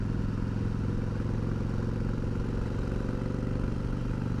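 1988 Harley-Davidson Heritage Softail's 1340 cc Evolution V-twin running at a steady pitch while the bike and sidecar cruise along.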